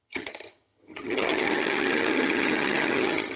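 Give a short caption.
Singer 315 electric sewing machine stitching fabric in short runs.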